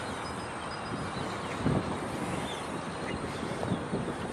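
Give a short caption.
Roadside ambience with traffic noise and a few short bird chirps.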